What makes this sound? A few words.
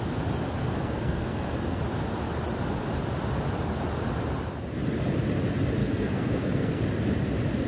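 waterfall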